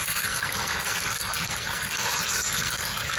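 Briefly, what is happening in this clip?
Shallow creek water running over rocks, with swells of splashing as an RC crawler truck's tires push through the water.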